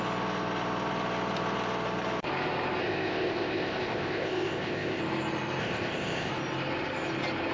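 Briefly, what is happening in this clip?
TYM 2515 compact tractor's diesel engine running steadily while it powers the BL150 backhoe attachment as it digs and dumps soil.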